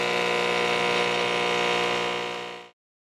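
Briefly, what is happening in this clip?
Capsule coffee machine's pump running steadily as it brews coffee into a mug, a loud, even buzzing hum.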